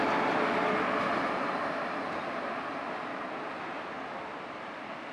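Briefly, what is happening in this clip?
Red DB electric locomotive running on its own along the station tracks and moving away, its running noise from wheels and rails fading steadily.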